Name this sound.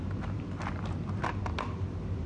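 marker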